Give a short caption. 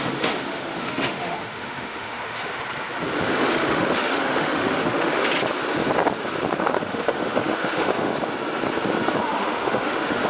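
San Francisco cable car rolling along its track: a continuous rattling rumble of steel wheels on rail.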